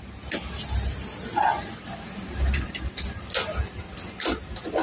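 A few sharp, separate clicks and knocks of a power cord, plug and test leads being handled on a workbench, over a faint steady high-pitched tone.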